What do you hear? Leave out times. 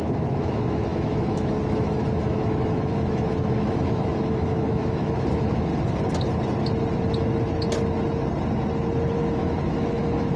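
Steady road noise from a car driving along a highway, heard from inside: a constant tyre and engine rumble with a steady hum.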